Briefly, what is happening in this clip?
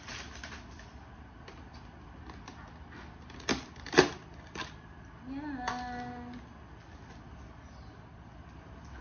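Clear plastic packaging crinkling and crackling as it is handled and opened, an irregular run of sharp clicks.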